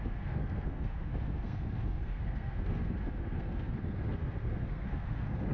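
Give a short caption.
Steady wind rushing over a bike-mounted action camera's microphone while a road bike rides at about 24 mph.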